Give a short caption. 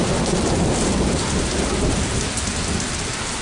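Heavy rain in a thunderstorm with rumbling thunder.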